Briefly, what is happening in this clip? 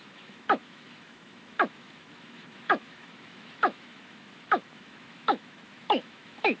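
Recorded watercock (cúm núm) calls.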